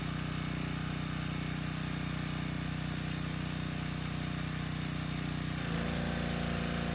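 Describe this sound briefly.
Yamaha PowerStroke 3100 pressure washer's gasoline engine running steadily.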